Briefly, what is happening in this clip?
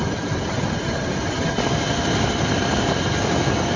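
Electric go-kart driving at speed on a wet road, heard from on board: a loud rush of wind and tyre noise, with a whine from the motor and chain drive that rises in pitch as it speeds up. The sound jumps abruptly a few times.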